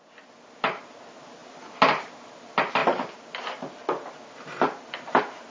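Wooden frame pieces being handled and set in place: a string of about nine irregular sharp wooden knocks and clatters, the loudest about one and a half seconds in.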